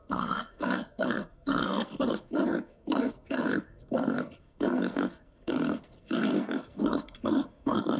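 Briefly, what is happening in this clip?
Babirusa grunting.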